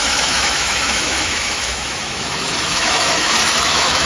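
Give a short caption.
Tinplate toy train running on three-rail tubular steel track: wheels rumbling and clattering with the electric motor whirring.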